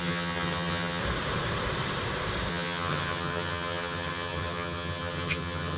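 Wind rumbling across the microphone over the steady wash of sea surf breaking on rocks.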